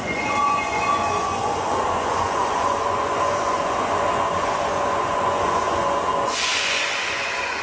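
Electric commuter train's VVVF inverter whine as it pulls out along an underground platform: steady tones that step and shift in pitch over the running noise of the cars. A sudden hiss comes in about six and a half seconds in.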